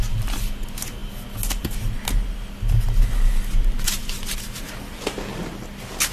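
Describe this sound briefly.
Upper Deck Ice hockey trading cards being handled and set down on a table.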